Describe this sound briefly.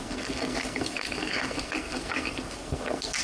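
Close-miked mukbang eating sounds: biting into and chewing a glazed roast chicken leg.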